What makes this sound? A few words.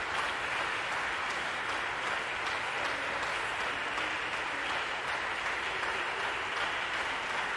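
applause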